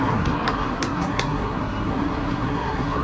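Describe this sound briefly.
Street traffic: cars going by on a multi-lane road, the tyre and engine noise swelling and fading as each one passes.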